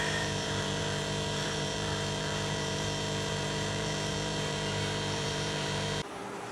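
A steady buzzing hum of several fixed tones from a running motor or electrical appliance. It cuts off abruptly about six seconds in, leaving a quieter background.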